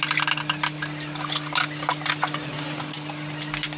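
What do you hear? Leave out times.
Metal drawer runner rail being handled and screwed onto the side of a flat-pack drawer with a hand screwdriver: scattered clicks, taps and small metallic rattles.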